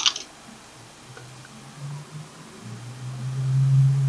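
A short click from small plastic model parts being handled and pressed together, then quiet with a faint low hum that swells near the end.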